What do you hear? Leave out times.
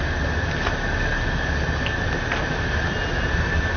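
Steady drone of ship machinery: a low rumble with a constant high whine above it, and a couple of faint ticks.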